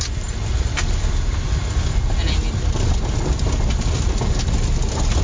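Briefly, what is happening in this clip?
Car driving slowly over an unpaved dirt road, heard from inside the cabin: a steady low rumble with scattered clicks and rattles as it goes over the bumps.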